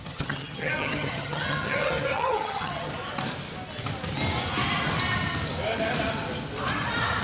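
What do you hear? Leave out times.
A basketball bouncing on a hardwood gym floor amid overlapping voices and shouts of players and spectators.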